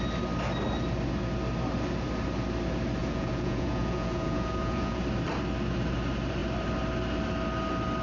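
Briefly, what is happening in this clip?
Interior of a Kawasaki metro train pulling away and accelerating: the Mitsubishi Electric SiC VVVF traction inverter and motors whine, the tones rising in pitch as speed builds, over a steady hum and running noise. A short series of high beeps.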